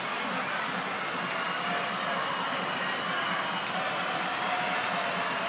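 Steady crowd noise from a football stadium, heard through a TV broadcast, with faint voices mixed into it.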